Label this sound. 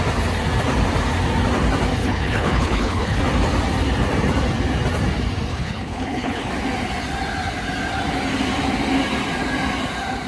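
train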